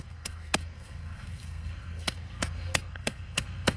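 Knife chopping beef into mince on a wooden block, in sharp even strokes about three a second, pausing for about a second before starting again. A low steady hum runs underneath.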